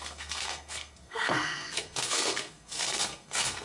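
A small gift being unwrapped by hand: its wrapping crinkling and rustling in a quick run of crackling bursts.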